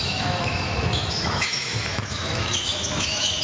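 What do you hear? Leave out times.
A basketball game on an indoor court: the ball bouncing on the hardwood, with scattered voices from players and spectators and short high squeaks throughout.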